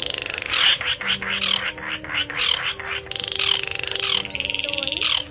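Baillon's crake (cuốc lùn) calling: a dry, rapid rattling trill given in runs of about a second each, repeated several times with short breaks between.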